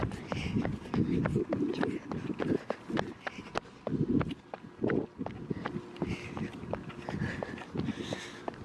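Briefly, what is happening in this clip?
Footsteps and handling knocks from a handheld camera being carried while walking.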